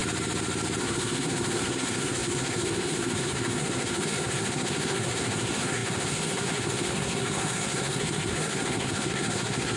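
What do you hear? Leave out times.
Homemade band sawmill running steadily as its band blade cuts lengthwise through a large gmelina (white teak) log, its drive making a steady machine hum.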